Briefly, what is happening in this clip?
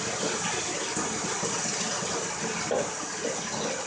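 Shower water running steadily into a bathtub while a dog is rinsed of shampoo.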